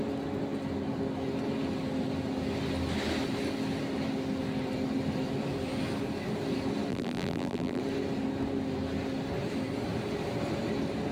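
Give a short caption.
Truck engine running steadily under way, heard inside the cab as a constant low hum over road rumble.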